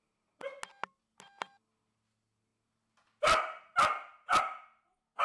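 Cardigan Welsh Corgi barking: a few short, quieter yips about half a second in, then four loud barks in quick succession near the end.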